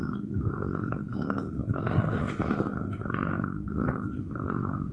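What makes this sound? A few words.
cat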